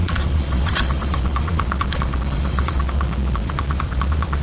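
Traxxas Revo 3.3 nitro's 40-tooth spur gear and 14-tooth clutch bell turned by hand, the teeth ticking lightly in a quick, even rhythm of about eight clicks a second: the sound of a gear mesh set with the right amount of play.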